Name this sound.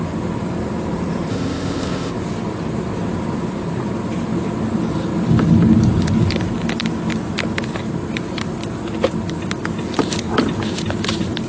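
car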